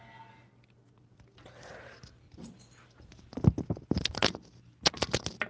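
Drawing tool scratching on paper in sketching strokes: two bursts of quick, scratchy back-and-forth strokes, the first about three and a half seconds in and the second about five seconds in.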